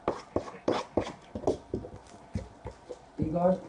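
Hands handling a sealed cardboard trading-card box, picking it up and working at it: a quick run of sharp taps and clicks, with a short voice near the end.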